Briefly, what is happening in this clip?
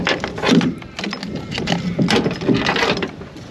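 Irregular clicks, knocks and rattles of plastic parts being handled as the old search coil is taken off a Minelab Equinox metal detector.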